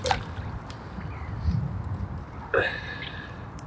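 A carp rig and lead tipped from a baiting spoon on a pole into lake water: a short splash and gurgle just after the start, then water moving around the pole over a steady low rumble.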